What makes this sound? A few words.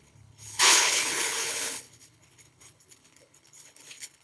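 sizzling oil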